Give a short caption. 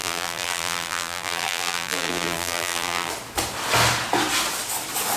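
Plastic wrapping and bubble wrap rustling and crinkling as packed items are handled and lifted out of a cardboard box, with a few sharp clicks and knocks.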